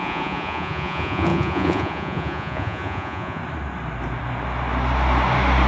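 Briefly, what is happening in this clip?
A motor vehicle's engine approaching.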